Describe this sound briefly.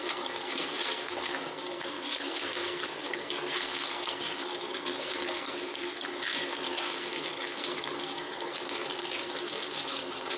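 Chicken korma simmering in an open steel pan: a steady bubbling sizzle with frequent sharp pops, over a steady low hum.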